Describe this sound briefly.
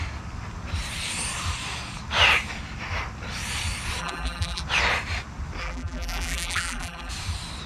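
A man breathing hard from the exertion of high-volume pull-ups.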